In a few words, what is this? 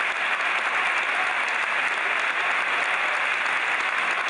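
applause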